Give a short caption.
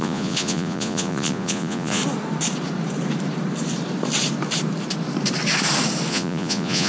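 Tennis rally.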